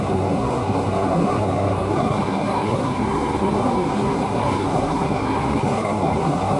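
Diesel engine of a MAN heavy tractor unit running steadily under load as it slowly hauls a low-loader carrying a heavy drilling rig, a constant low rumble with a faint steady hum.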